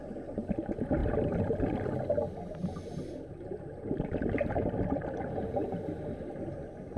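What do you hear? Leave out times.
Scuba regulator breathing heard underwater.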